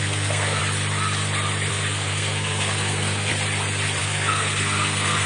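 A machine running steadily: a low electric hum with an even hiss over it. A few faint, short chirps come through near the start and again about four and a half seconds in.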